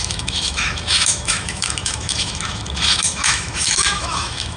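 Irregular sharp clicks and clacks of a 34 mm Teak Tuning wooden fingerboard being flicked onto, ground along and landed off a fingerboard rail by hand, the loudest a little past three seconds in.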